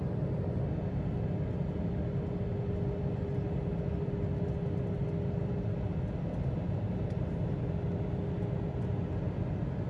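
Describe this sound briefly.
Steady low rumble of an airliner's jet engines and rushing air heard inside the cabin.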